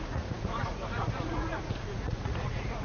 Soundscapes > Urban
Soccer Practice and Church Bells
Local soccer field during practice with players shous, ball kicks and background chatter. After few minutes church bell ring close by, blending naturally with the outdoor atmosphere. Recorded on Zoom H4n Pro (stock mics)
ambience, bells, church, field, football, kids, outdoor, play, practice, reverb, shouting, soccer